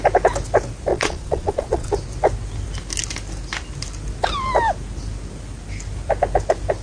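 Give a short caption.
Natal spurfowl giving soft clucking notes in quick runs of several at a time, faint.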